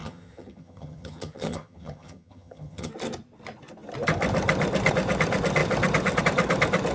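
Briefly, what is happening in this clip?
A few clicks and handling noises.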